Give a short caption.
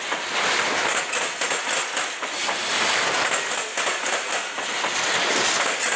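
Freight train of hopper cars rolling past at close range.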